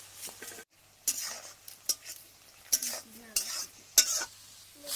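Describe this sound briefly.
Pieces of goat intestine frying in hot oil in an iron kadai.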